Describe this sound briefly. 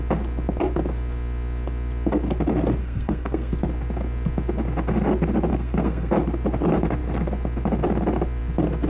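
Fountain pen nib scratching and tapping on heavy Bristol board in quick bursts of short strokes, with brief pauses between, over a faint low hum.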